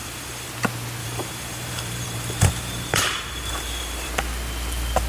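Firewood being chopped or broken up by hand: a string of sharp, irregular chops, the loudest a little after two and a half seconds in.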